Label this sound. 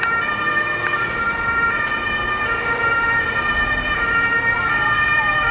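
siren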